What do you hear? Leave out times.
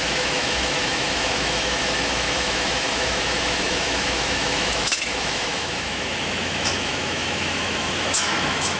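Textile mill machinery running steadily, a yarn warping machine winding yarn onto its large drum: a constant hum and hiss, with a few sharp clacks scattered through.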